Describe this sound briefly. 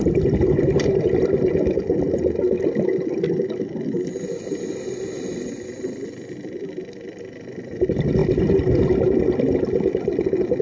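Scuba diver breathing through a regulator underwater.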